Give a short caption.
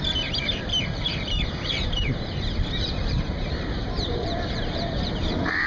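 Crow cawing.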